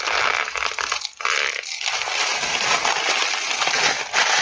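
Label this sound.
foil balloon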